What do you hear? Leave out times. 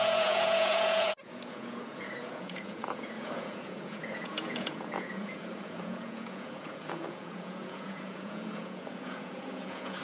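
Pressure-washer spray hissing against the metal drill press column and parts.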